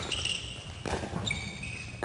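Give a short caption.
Pickleball paddles striking a hard plastic ball during a rally.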